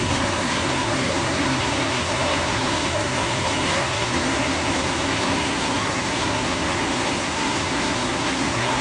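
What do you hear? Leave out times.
Small single-cylinder push-mower engine running steadily, its crankcase filled with car wax in place of motor oil.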